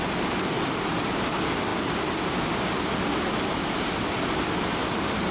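Whitewater of a standing river wave rushing steadily, a constant churning wash of water with no breaks.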